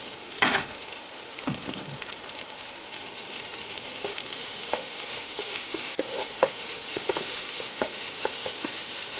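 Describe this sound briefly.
Fried rice with diced tomato sizzling in a non-stick frying pan while a wooden spatula stirs it.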